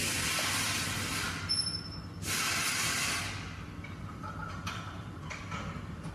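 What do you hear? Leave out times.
Heavy steel fabrication work.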